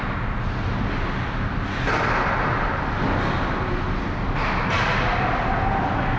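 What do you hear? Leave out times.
Ice hockey rink sound: a steady low rumble with short hissing scrapes of skate blades on the ice.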